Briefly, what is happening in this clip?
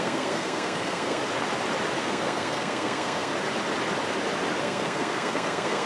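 Small mountain waterfall cascading over rocks into a pool, a steady even rush of water.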